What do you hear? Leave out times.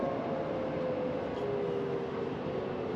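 Electric commuter train heard from inside the car: steady rumble of wheels on the track and running noise.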